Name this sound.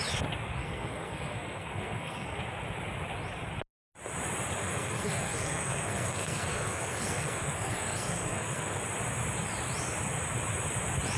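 insects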